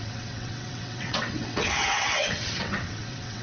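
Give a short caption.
A DMG DMC 1035 ECO CNC vertical machining centre running, with a steady machine hum.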